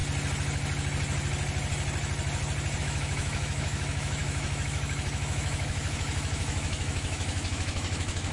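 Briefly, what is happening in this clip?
Sawmill band saw running and ripping lengthwise through a large log: a loud, steady machine hum with a hiss of the blade cutting the wood.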